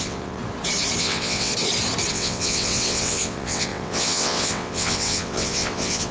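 Felt-tip marker writing on flip-chart paper, its tip rubbing across the paper in a run of strokes with short pauses between them.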